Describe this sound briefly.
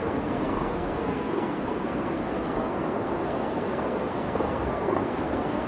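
Sea water lapping and splashing against a stand-up paddleboard, with wind on the microphone, a steady wash full of small splashes.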